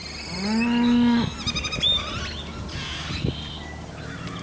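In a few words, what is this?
cow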